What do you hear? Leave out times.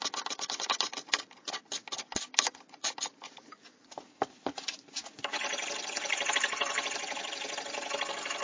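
A hand file scraping across a wooden maple saw handle as it is shaped, in quick back-and-forth strokes. The strokes pause briefly a few times.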